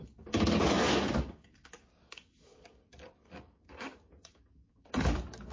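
Handling noise close to the microphone: two rustling bursts, about half a second in and again near the end, with scattered light clicks and knocks between them.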